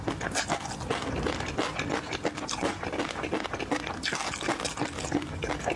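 Close-miked chewing with the mouth closed: irregular crunching, several crunches a second, of a mouthful of chopped peanuts in peanut sauce with whole garlic cloves.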